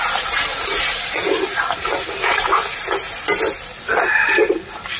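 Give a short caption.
Chicken masala being stirred and fried in a pan: the utensil scrapes through the paste and knocks sharply against the pan now and then.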